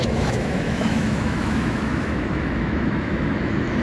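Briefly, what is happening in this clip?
Steady low rumble of a vehicle engine running.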